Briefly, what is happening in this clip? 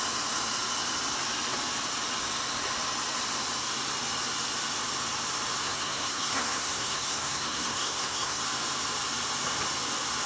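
Band sawmill running steadily as its blade cuts through a teak log on the carriage.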